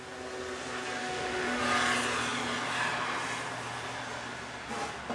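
A car driving past, its engine and tyre noise swelling to a peak about two seconds in and then slowly fading.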